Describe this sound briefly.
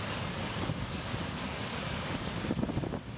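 A long freight train of hopper and tank wagons rolling past behind a VL80S electric locomotive: a steady rumble and clatter of steel wheels on the rails.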